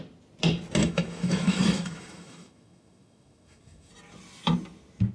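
Metal baking tray clacking against the oven rack, then scraping as it slides in. Two more clicks come near the end.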